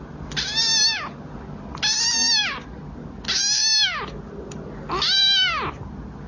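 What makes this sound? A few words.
kitten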